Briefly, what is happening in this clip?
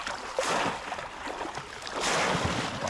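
Shallow floodwater in a rice paddy splashing as a person lunges through it, arms sweeping and slapping the surface. There are about four heavy splashes.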